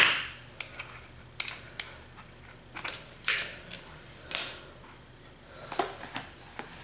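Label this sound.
mallet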